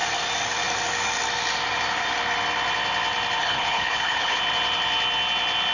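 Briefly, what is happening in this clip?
Craftsman cordless circular saw running steadily at full speed, its blade cutting through a cardboard box.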